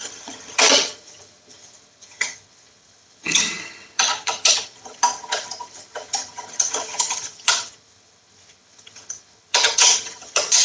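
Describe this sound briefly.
Bolts being run in and tightened with a speed-handle socket wrench.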